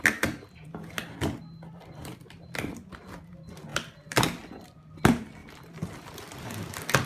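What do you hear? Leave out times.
Scissors snipping through plastic packing tape and cardboard on a parcel.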